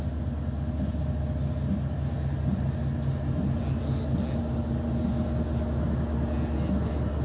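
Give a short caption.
Diesel locomotive engine running with a steady low drone as the goods train draws slowly toward the platform, growing slightly louder as it nears.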